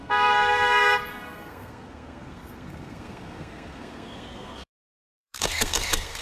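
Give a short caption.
Rapid irregular clicking like typing.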